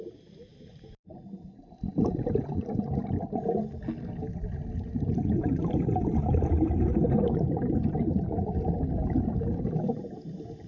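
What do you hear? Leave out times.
Scuba diver's regulator and exhaled bubbles heard underwater.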